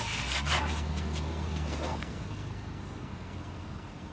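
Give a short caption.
Nissan Patrol Super Safari's 4.8-litre straight-six engine pulling under load as the truck crawls over uneven ramps.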